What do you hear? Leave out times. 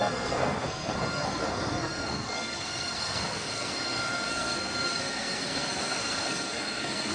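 F/A-18 Hornet's twin jet engines.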